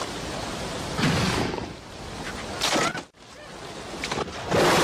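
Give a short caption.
Rushing white-water river: a steady wash of water noise.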